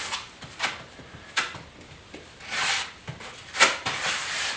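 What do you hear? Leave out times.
Spreader scraping and smearing two-part glazing putty mixed with hardener on a mixing board, in a run of short, uneven scraping strokes.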